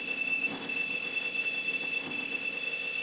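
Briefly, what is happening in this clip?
Automatic N95 mask-making machine running: a steady high-pitched whine over a low hum.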